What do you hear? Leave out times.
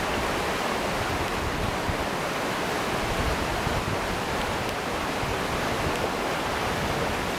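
River in flood, its fast, muddy water rushing steadily over rapids.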